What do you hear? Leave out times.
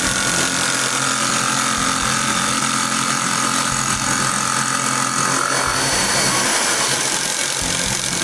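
Tormach PCNC 1100 CNC mill face-milling the top of a metal block with a Super Fly Cutter, with a steady hiss of mist coolant.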